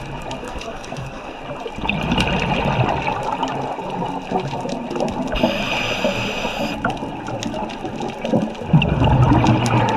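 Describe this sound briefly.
Scuba diver breathing through a regulator.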